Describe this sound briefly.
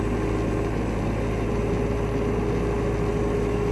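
Isuzu Elf drill truck's engine running steadily while the hydraulic crane boom and auger are raised and lowered.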